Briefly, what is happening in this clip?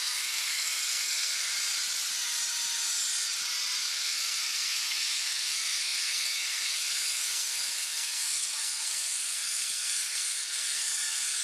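Angle grinder with a grinding disc sharpening the edge of a steel cleaver blade: a steady, harsh grinding hiss over the motor's whine. The whine wavers slightly in pitch as the blade is pressed onto the disc.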